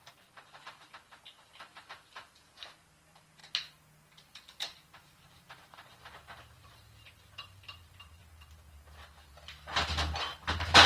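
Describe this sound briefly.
Light irregular clicks and ticks of a screwdriver working screws into an angle grinder's gear housing, with small parts being handled.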